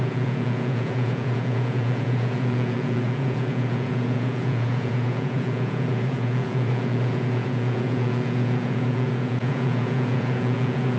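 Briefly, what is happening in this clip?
Automatic wheel-painting machine running its curing cycle, its built-in extraction fan giving a steady hum with a low drone.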